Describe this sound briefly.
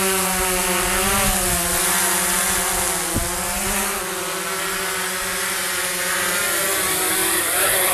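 Autel Evo quadcopter's four propellers and motors running through take-off, hover and landing: a steady multi-pitched whine that wavers up and down as the motors adjust.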